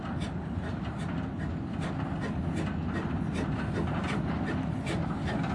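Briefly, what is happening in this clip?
Narrow-gauge Henschel steam locomotive hauling a long train of steel skip wagons, with dense rattling and clicking from the wagons' wheels and couplings over the track. It grows steadily louder.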